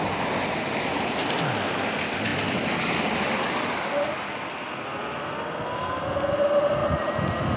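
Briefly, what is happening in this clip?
Sur-Ron electric dirt bike pulling away and riding: a whine from the electric motor and drivetrain rising slowly in pitch as the bike gathers speed. Tyres hiss on the wet road and wind buffets the microphone, growing louder with speed.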